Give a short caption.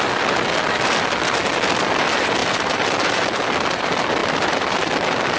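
Steady loud rush of wind buffeting the microphone over the wheel and track noise of an express passenger train running at speed, heard from an open coach door.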